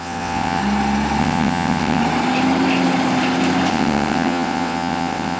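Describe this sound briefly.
Diesel engine of an Eicher Pro 5025 tipper truck idling.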